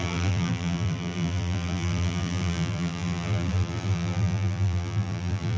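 Jet airliner engine sound played for the model runway: a steady low rumble with a faint high turbine whine that slowly falls in pitch.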